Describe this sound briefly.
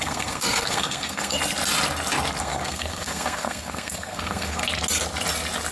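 A steel spatula stirring chicken and potatoes through a thick, hot curry gravy in a metal kadai. There is a wet stirring noise throughout, with a few sharp clinks of the spatula against the pan.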